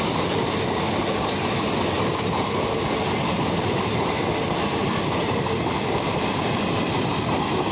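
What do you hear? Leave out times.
Long passenger express behind a WAP-4 electric locomotive rolling past at speed: a steady loud rush of coach wheels on the rails, with clicks and clatter over the rail joints.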